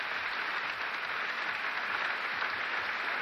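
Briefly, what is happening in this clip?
Large audience applauding at the close of a debate speech.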